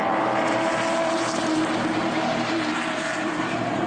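Engines of a pack of racing trucks running hard together through a turn. Several engine notes overlap in a loud, steady blare with no break.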